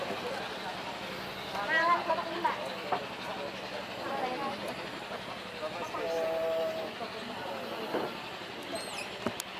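Indistinct voices of people talking in the background, in short spells, over steady ambient noise.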